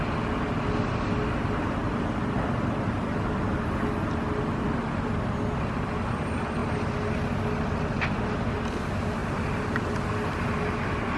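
Steady low outdoor rumble of harbour ambience with a faint steady hum in it, cut out for an instant about a third of half a second in.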